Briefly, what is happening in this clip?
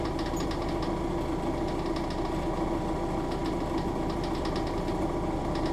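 Hastings DEMU motor coach's English Electric four-cylinder diesel engine running under power, heard from inside the driving cab.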